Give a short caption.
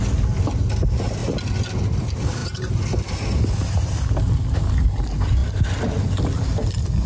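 Wind buffeting the microphone as a steady low rumble, with light footsteps and rustling on dry pine straw and grass.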